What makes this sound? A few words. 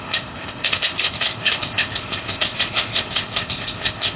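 heron chick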